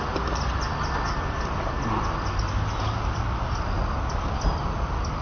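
Outdoor riverside ambience: a steady rush with a low rumble, under many short, high, falling chirps of small birds repeating throughout.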